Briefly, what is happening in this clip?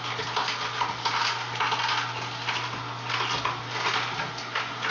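Masticating juicer running.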